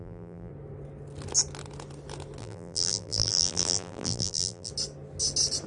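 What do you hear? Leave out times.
Male hairy cicadas held in the hand giving a string of short, irregular buzzes.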